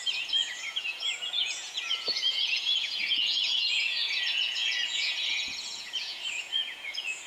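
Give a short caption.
A morning chorus of many songbirds singing together.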